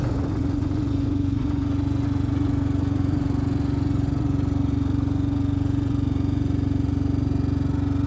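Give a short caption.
Yamaha Raptor 350 ATV's single-cylinder four-stroke engine running at steady revs, holding one unchanged note.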